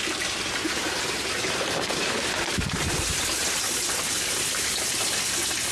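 Steady patter of falling water, with scattered single drops ticking on plastic and leaves, and a low thump about two and a half seconds in.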